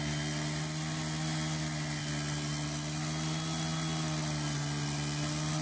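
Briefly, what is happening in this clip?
Two-stroke chainsaw in a chainsaw mill running steadily under load as it rips lengthwise through a large log, its engine note wavering slightly in pitch as the cut goes on.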